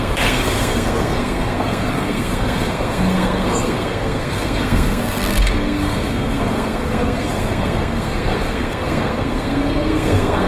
Covered Markets, Oxford, UK - market walk, ambience
short walk in the Covered Markets, near closing time
(Sony D50, OKM2)